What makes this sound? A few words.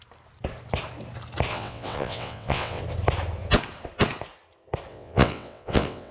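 handgun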